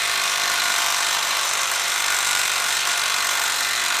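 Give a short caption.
Milwaukee M12 cordless impact wrench hammering steadily on a torsion bar adjusting bolt with a 19 mm socket, cranking the bolt in to raise the front suspension.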